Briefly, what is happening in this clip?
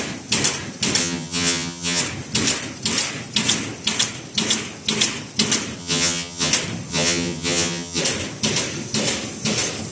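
Air bubble bag making machine running.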